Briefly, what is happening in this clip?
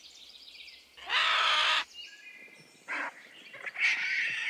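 Vulture giving harsh, rasping calls.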